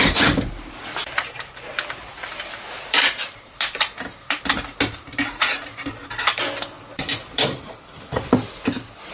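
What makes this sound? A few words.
cordless drill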